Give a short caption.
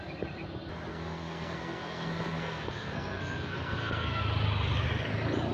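Road traffic on a village street: vehicle engines running steadily.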